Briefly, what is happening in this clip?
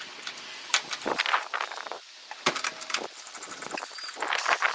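Ratchet straps being worked over a car's wheels on a recovery truck's steel bed: repeated ratchet clicks, knocks and rattles.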